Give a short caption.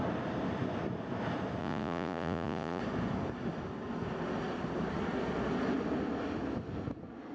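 Boeing 787-8 jet engines at approach power as the airliner passes low overhead on final approach, gear down.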